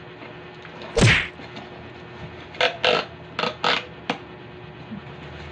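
A CPU tower cooler and its cardboard box being handled as it is packed back: one heavy thump about a second in, then a quick run of five short scrapes and knocks.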